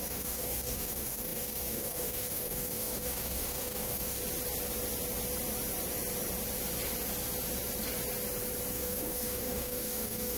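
Artech ART-3050 5-axis CNC router running: a steady hiss with a steady mid-pitched hum, the hum cutting off shortly before the end.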